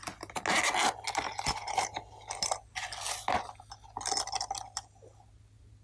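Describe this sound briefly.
The zipper of a silicone pop-it pouch being pulled open, a crackling rasp in two stretches. Sharp clicks and taps come from handling the pouch.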